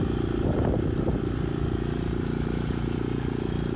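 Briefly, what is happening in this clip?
Motorboat's outboard engine running under way.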